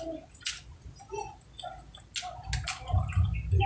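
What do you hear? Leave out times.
Close-miked eating sounds: sharp wet mouth clicks and lip smacks.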